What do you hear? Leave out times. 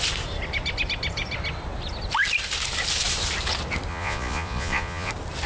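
Footsteps crunching and rustling through grass and fallen leaves.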